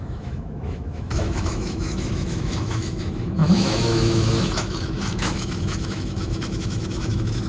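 Manual toothbrush scrubbing back and forth on teeth, a steady rasping starting about a second in and loudest around the middle.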